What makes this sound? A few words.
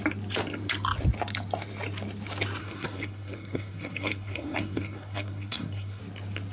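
chewing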